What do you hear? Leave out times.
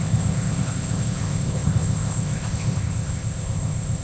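Forest ambience: a steady low hum under a continuous thin high-pitched tone.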